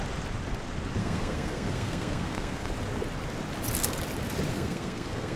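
Steady soft wash of lake water lapping among ice floes, with a brief hiss about three and a half seconds in.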